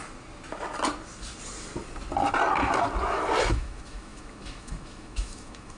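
Light clicks and clatter of hard objects being handled, a few scattered knocks with a busier patch in the middle and the sharpest click about two and a half seconds in.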